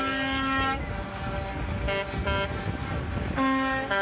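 Cement mixer trucks sounding their air horns: a long horn blast for about the first second, two short toots a little after two seconds in, and another long blast near the end, with truck engine rumble between the blasts.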